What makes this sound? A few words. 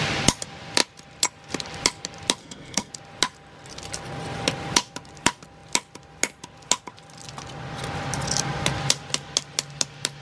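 tool strikes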